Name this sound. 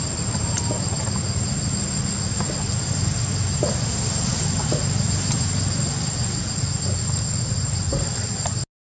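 insects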